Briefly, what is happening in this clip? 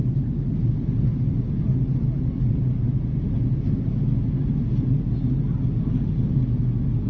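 Cabin noise of an Airbus A330-300 climbing after takeoff, heard from a window seat over the wing: a steady low rumble of engines and airflow.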